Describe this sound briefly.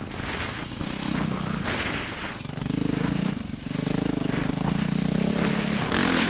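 Yamaha YZ450F single-cylinder four-stroke dirt bike engine revving up and down as the rider accelerates and shuts off through the turns.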